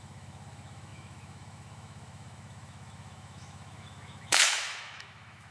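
A single gunshot from a long gun about four and a half seconds in, cracking sharply and ringing out for under a second, over a steady low hum.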